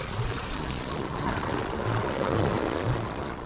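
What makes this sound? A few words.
waves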